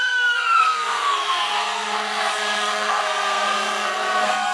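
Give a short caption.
Several fire engine sirens sounding at once, overlapping.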